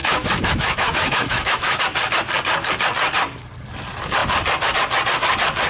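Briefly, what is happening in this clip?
Hand saw cutting through a beef head's bone in fast back-and-forth strokes.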